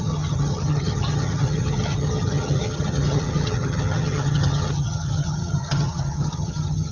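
Car engine and road noise from inside the cabin while driving slowly over a rough, potholed gravel road: a steady low rumble, with a few light knocks near the end.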